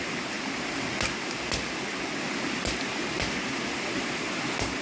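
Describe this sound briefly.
Small rocky stream running steadily.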